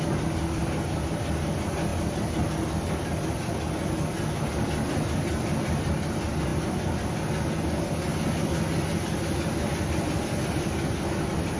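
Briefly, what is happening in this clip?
A British Rail Class 26 diesel locomotive's Sulzer six-cylinder engine working hard under load, with wheel and rail noise, heard inside a tunnel.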